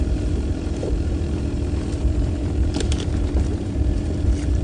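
Boat engine running steadily: a low rumble with a faint steady hum, and a couple of light clicks.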